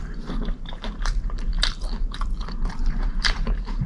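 A person chewing food close to the microphone: irregular small crunches and clicks of eating, with no talking.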